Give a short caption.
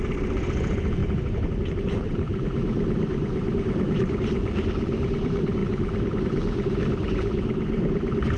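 Motorcycle engine running steadily at low speed in slow traffic, heard close up from the rider's seat.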